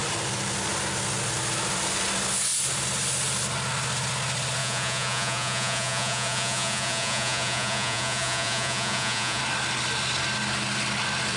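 BNSF coal train passing close by: the drone of its EMD SD70ACe diesel locomotives runs steadily under the rolling and clatter of steel wheels as hopper cars go by on the rail. There is a short hiss about two and a half seconds in.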